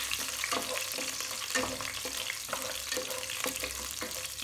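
Curry leaves and fenugreek seeds sizzling and crackling in hot coconut oil, stirred in the pan with repeated strokes.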